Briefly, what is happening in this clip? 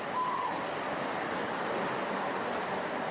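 Steady, loud rush of falling water close by.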